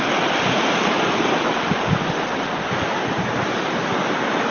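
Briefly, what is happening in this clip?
Ocean surf breaking and washing up the beach in a steady rush.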